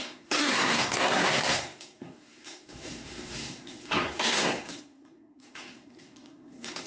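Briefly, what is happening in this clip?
Packing tape ripped off its roll in repeated loud pulls, some long and drawn out, and pressed onto a parcel wrapped in plastic bags, with crinkling of the plastic between pulls.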